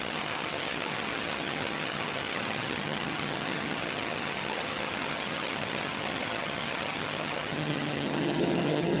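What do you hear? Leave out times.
Steady heavy rain falling, an even hiss.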